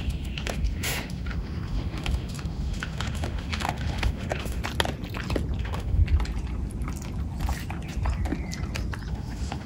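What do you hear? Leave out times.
Dogs crunching and chewing dry kibble picked off an asphalt road: a steady stream of small crunches.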